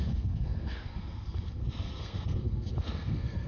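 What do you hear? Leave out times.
Wind buffeting the phone's microphone as an irregular low rumble, with faint footsteps on paving from the person walking.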